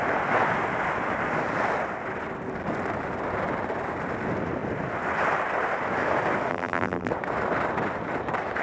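Skis sliding over groomed snow with wind rushing across a helmet-mounted camera's microphone: a steady hiss that swells a little a few times.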